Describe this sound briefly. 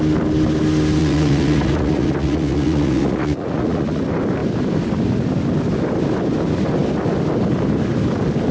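Small motorboat's engine running steadily at speed, with water rushing past the hull and wind buffeting the microphone.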